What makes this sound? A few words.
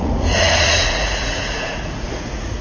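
breathing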